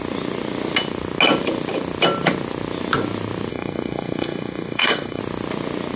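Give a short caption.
Short metallic clicks and knocks from a steel shaft and dial-indicator setup being handled on a lathe bed.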